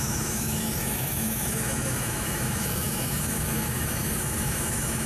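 Hot air rework station blowing a steady hiss over the board, reflowing the solder balls of a freshly placed BGA chip, the KB9548GF Super I/O.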